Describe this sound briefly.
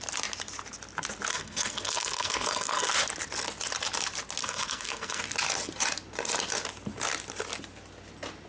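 Foil wrapper of a 2014 Bowman Platinum baseball card pack being torn open and crinkled by hand: a long run of irregular crackles and rustles.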